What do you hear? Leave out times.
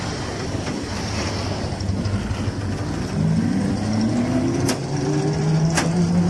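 Electric auto-rickshaw with a 48 V 800 W BLDC motor and shaft drive, driving with the cabin rumbling and rattling over the road.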